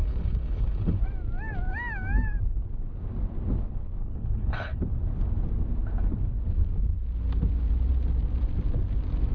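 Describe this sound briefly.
Steady low rumble of a car driving on a rain-soaked road, heard from inside the cabin, with the hiss of tyres on wet tarmac and rain on the windscreen.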